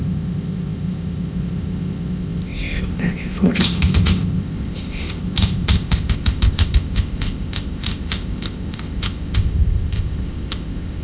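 Computer keyboard typing: a fast run of keystroke clicks, starting about three and a half seconds in and running for several seconds, as a stock ticker symbol is keyed in. A steady low electrical hum sits underneath.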